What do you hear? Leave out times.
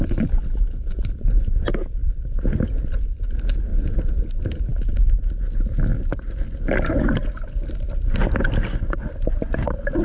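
Sea water sloshing and gurgling against a small fishing boat, with scattered knocks.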